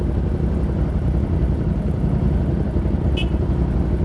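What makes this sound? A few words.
motorcycle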